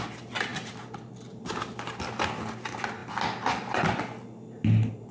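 A small cardboard product box being handled and opened by hand: its flaps and insert give irregular light clicks, taps and scrapes, with one louder bump about four and a half seconds in.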